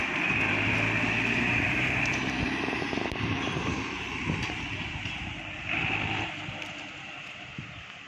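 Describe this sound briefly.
Farmtrac 60 tractor's diesel engine running steadily, with a high hiss that swells and fades several times.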